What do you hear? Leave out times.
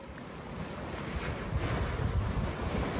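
Lake waves washing against the shore, with wind buffeting the microphone.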